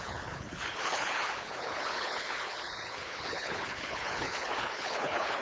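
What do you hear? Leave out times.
Wind rushing over the microphone of a camera carried by a moving skier, mixed with the hiss of skis sliding over packed snow. The rush swells and eases several times.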